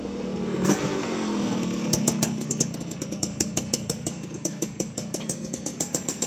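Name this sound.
motorcycle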